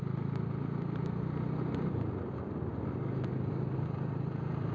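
Bajaj Dominar 400's single-cylinder engine running steadily as the motorcycle rides along, with road and wind noise. The engine note dips briefly about halfway through, then picks up again.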